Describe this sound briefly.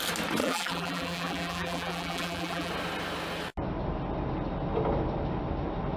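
Plastic objects cracking and snapping under a slowly rolling car tyre on concrete, in dense bursts of crackling over steady background noise. The sound is cut into several short clips.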